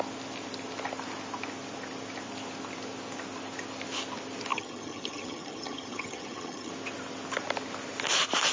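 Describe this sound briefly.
A dog mouthing and biting at a small pepperoncini.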